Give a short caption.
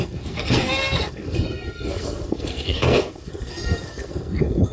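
A goat hand-milked into a bowl.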